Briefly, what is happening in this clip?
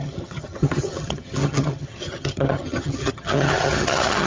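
A cardboard box being opened and a wok in plastic wrap taken out: rustling cardboard and crinkling plastic, with a few light knocks.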